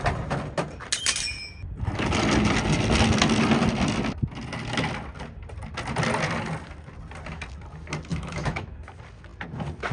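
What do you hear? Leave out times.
Wooden wing cradle on casters being rolled over asphalt and heaved into a pickup bed: wheels rumbling on the pavement.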